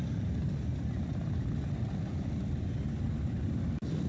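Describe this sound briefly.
A continuous group of large cruiser and touring motorcycles, including a trike, riding past at parade pace. Their engines make a steady, deep, overlapping rumble with no break.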